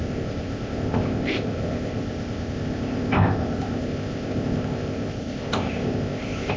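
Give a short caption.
A few sharp knocks and clanks of tools working a tyre bead loose from a spoked motorcycle rim.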